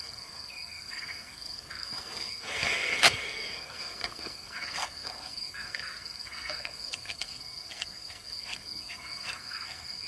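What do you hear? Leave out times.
Crickets trilling steadily, one high continuous trill with a lower pulsing chirp beneath it. Scattered sharp clicks and knocks sound over it.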